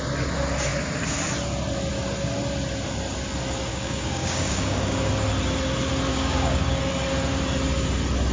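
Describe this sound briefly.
Heavy truck engine running slowly under load with a steady whine.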